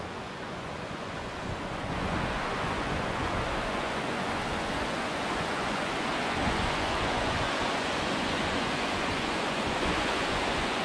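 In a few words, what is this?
river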